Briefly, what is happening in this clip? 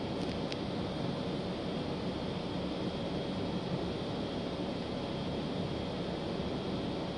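Cabin noise inside a 2018 Gillig Low Floor transit bus on the move: a steady rumble of engine and road noise with a few scattered clicks.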